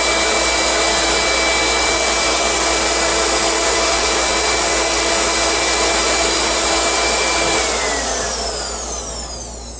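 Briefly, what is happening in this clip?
Countertop blender motor running at a steady pitch while it grinds sesame seeds and oil into tahini paste.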